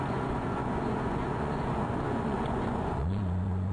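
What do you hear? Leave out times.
Car engine and road noise heard from inside the cabin while cruising on a highway.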